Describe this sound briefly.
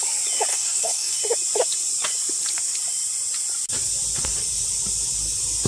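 A steady, high-pitched drone of field insects.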